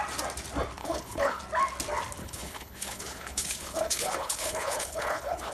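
A dog making short, quiet vocal sounds, with scattered scuffs and clicks on gravel around them.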